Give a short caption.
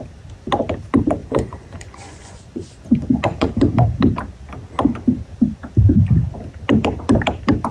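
Small waves lapping against the plastic hull of a Perception Outlaw 11.5 fishing kayak: faint, irregular clusters of light splashes and knocks.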